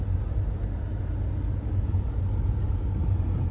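Steady low rumble of a car's engine and road noise, heard from inside the cabin while the car drives along.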